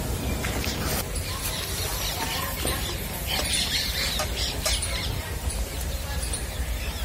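Hens clucking faintly in the background, with a few light clicks and clinks of a steel plate being handled.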